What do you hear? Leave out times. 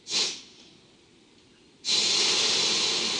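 EF65 electric locomotive venting compressed air.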